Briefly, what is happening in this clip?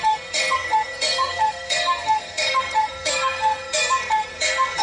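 Carved wooden one-day cuckoo clock calling the hour: its two-note falling cuckoo call repeats about a dozen times in a steady rhythm.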